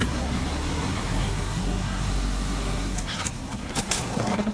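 Vehicle engine running as it drives along, heard from inside the cab, a steady low engine note with road and cab noise; the low note eases a little about three seconds in.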